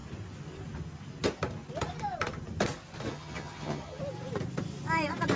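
A heavy truck idles with a steady low hum, with a few sharp knocks as the tarp and its ropes are pulled loose. Near the end a man cries out as the stacked cartons begin tumbling off the trailer.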